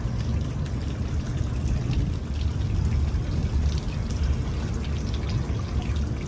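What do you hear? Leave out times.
Steady rushing and splashing of water from a tiered garden fountain, over a heavy, wavering low rumble.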